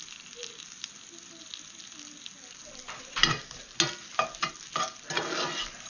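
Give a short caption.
Diced apples in butter and brown sugar sizzling in a cast iron skillet.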